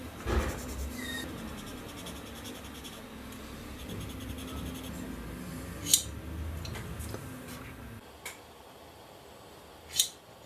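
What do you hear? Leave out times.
Hard plastic model parts clicking and tapping as they are handled and fitted together.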